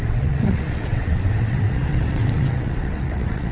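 A few faint, short crackles as fingers pick dry roots and old leaf bases off the stem of a rosette succulent being readied for repotting, over a steady low rumble.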